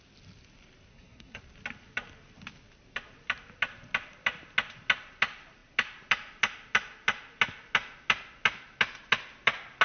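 Hand hammer striking wood in a steady run of sharp knocks, about three a second, starting loosely about one and a half seconds in and settling into an even rhythm with a brief pause midway.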